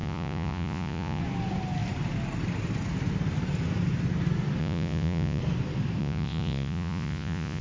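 Steady rumble of road traffic, cars and motorcycles running past, with a faint falling tone about half a second in.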